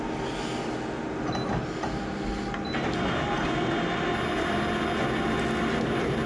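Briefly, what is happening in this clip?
Paper rustling and a few knocks as a sheet is handled on a copier's glass.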